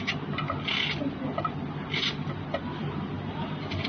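A knife slicing through a raw onion held in the hand: several short, crisp cuts at an irregular pace.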